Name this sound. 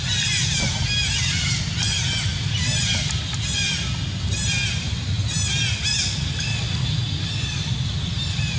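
bird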